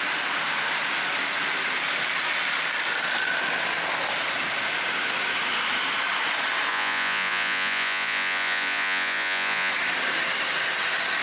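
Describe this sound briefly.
Marx tinplate toy train running on three-rail tubular steel track: the locomotive's electric motor whirs while the wheels rattle and clatter over the rails, a steady running noise.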